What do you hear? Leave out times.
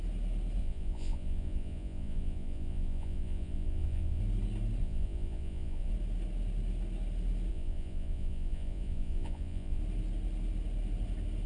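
Porsche 911 GT3 R race car's flat-six engine heard onboard, running steadily under load on track.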